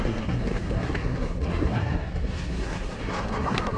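Mountain bike rolling down a rocky dirt trail, heard on the rider's action camera: continuous low wind buffeting and rumble on the microphone, with the rattle and clatter of the bike and tyres over stones and roots.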